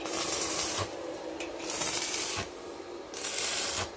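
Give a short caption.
Stick (arc) welder laying a run of short tack welds on steel auger flighting.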